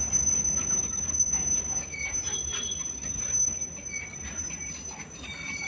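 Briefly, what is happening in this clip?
Open-top freight wagons rolling past on the rails, their wheels giving a steady high-pitched squeal.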